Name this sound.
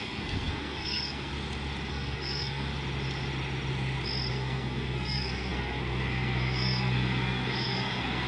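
insect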